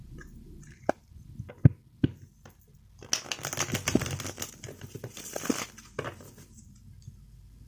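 A tarot deck being riffle-shuffled by hand: a dense, rapid flutter of cards flicking together for about two and a half seconds, starting just past a third of the way in. Before it come a few sharp clicks as the deck is handled, and one more click follows.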